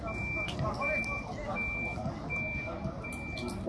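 A vehicle's reversing alarm sounding a steady series of high, evenly spaced beeps, about five in four seconds.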